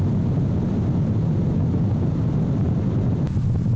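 A small boat running at speed: a steady, loud low rumble of the outboard motor and the hull on the water, mixed with wind on the microphone.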